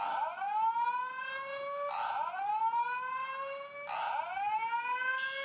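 Simplex fire alarm sounding the 4100U/ES whoop tone through a TrueAlert notification appliance: a rising sweep that starts over about every two seconds, three times.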